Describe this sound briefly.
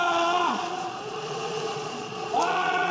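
Long held yells from a person swinging out on a rope over a lake, two drawn-out cries.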